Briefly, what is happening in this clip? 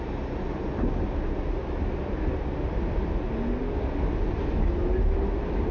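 Inside an R62A subway car.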